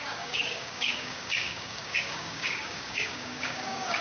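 Footsteps on wet, flooded ground at a steady walking pace, about two steps a second, each a short splash, with faint voices in the background.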